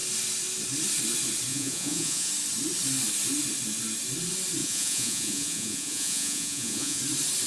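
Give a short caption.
Airbrush hissing in short, repeated spurts as the trigger is worked to spray paint lines.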